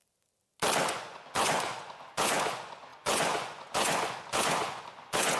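Fostech Origin 12 SBV, a semi-automatic 12-gauge smoothbore shotgun, fired rapidly: about eight loud shots a little under a second apart, each with a long echo, the first about half a second in.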